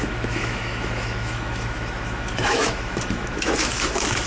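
Trading cards and their packaging being handled: a few brief rubbing, scraping sounds, the strongest about two and a half seconds in and more near the end, over a steady low hum.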